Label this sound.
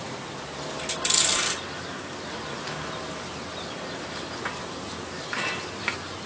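ratchet wrench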